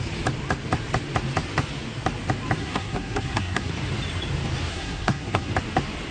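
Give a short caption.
Cleaver chopping grilled pork on a thick round wooden chopping board.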